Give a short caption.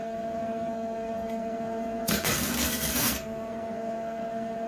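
Electric welder tack-welding the steel tubing of a shopping cart frame: three short crackling bursts of arc.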